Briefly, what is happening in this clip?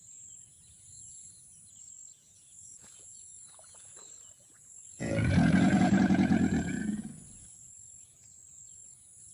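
A steady, pulsing high-pitched insect chorus, like crickets.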